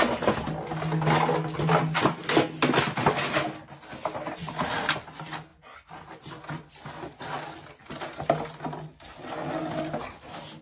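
A dog making drawn-out, low vocal sounds while it paws and rolls on a concrete walkway, with the scuffing and scraping of its claws and body on the ground.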